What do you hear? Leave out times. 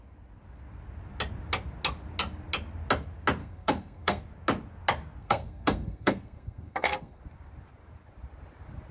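Club hammer knocking a pin into a fairground ride tram's frame. A few separate blows come first.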